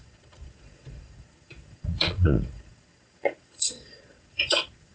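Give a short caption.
Computer keyboard keystrokes in short irregular bursts.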